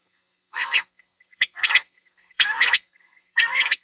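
Quail calling: short bursts of three sharp, high notes in quick succession, repeated about once a second, four bursts in all.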